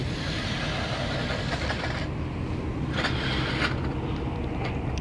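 Rustling and handling noise from hands and clothing as a crappie is unhooked, in a few short bursts over a steady low rumble.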